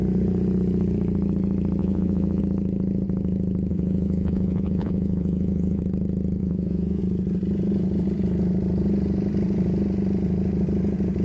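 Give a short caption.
Benelli 302R's 300 cc parallel-twin engine running through a straight U-pipe and SC Project carbon slip-on muffler, idling with a loud, steady note.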